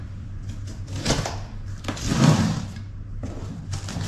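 Packing tape being slit open on a cardboard box, with two scratchy, rustling stretches of cardboard handling, the second one longer and louder.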